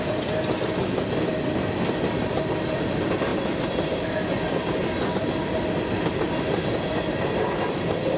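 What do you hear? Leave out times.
Loaded or empty coal gondola cars of a long freight train rolling past, with a steady rumble and clatter of steel wheels on rail.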